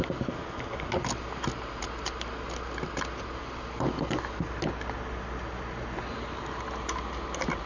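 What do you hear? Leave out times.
Irregular clicks and rattles of a three-way light switch, its metal mounting strap and copper wires being handled close to the microphone as a wire is worked onto the switch's screw terminal.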